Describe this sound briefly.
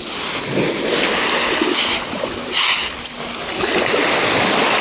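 Small waves washing on a pebble shore, the wash swelling and fading several times.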